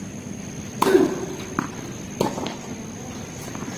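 Tennis ball being struck by rackets and bouncing on a hard court during a rally: a few sharp pops, the loudest about a second in, with more spaced through the rest.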